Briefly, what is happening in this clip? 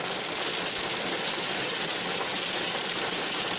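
Hail and heavy rain pelting the car's roof and windows, heard from inside the car as a dense, loud, steady clatter.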